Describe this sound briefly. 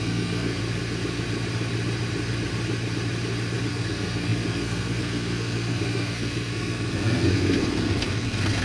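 Manual-transmission car engine with no exhaust fitted, idling steadily.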